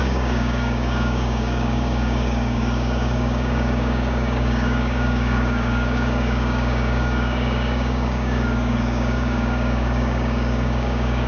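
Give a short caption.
Kubota BX23S sub-compact tractor's three-cylinder diesel engine running steadily as the tractor moves about with its front loader bucket.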